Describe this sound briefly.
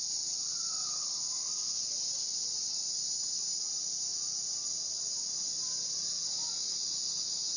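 Chorus of insects in forest trees, a steady high-pitched drone that does not let up, with a few faint bird calls over it.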